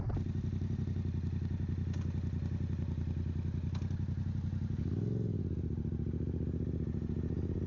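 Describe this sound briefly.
Motorcycle engine running under way.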